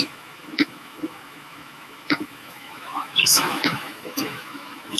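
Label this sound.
clicks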